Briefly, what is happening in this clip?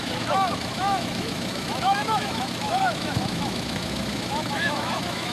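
Distant shouts and calls from players on a football pitch, coming in short scattered bursts over a steady low background rumble.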